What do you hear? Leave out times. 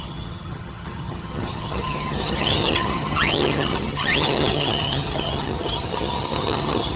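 Losi Lasernut RC truck's brushless electric motor whining, rising sharply in pitch with several quick bursts of throttle.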